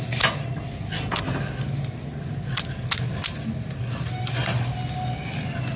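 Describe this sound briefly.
Wrapped stick lollipops being picked up and gathered into a bunch in the hand: scattered sharp clicks and crinkles as the wrappers and sticks knock together, over a steady low hum.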